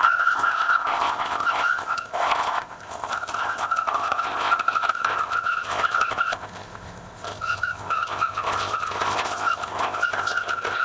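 Toy dump truck pushed along a concrete sidewalk, its wheels rolling and rattling on the concrete, with two short pauses when it stops.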